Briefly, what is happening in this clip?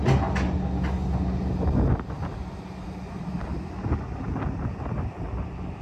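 Liebherr R 944 demolition excavator running, its diesel engine and hydraulics working as the boom lifts and the upperstructure slews.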